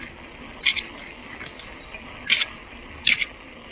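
Bicycle being ridden over a concrete road: a steady low rumble of wind and tyres, with short sharp clicks or creaks from the bike coming irregularly, about four in the stretch.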